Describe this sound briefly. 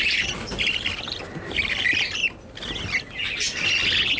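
Baby budgerigar chicks chirping: a steady run of short, high cheeps at feeding time.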